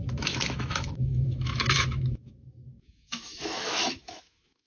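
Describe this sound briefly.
Small hard trinkets clinking and rattling as a hand rummages through clear plastic storage bins and lifts items out.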